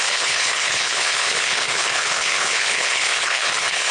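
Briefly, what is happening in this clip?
Steady hiss of a hose's water jet spraying over an Asian elephant's wet body.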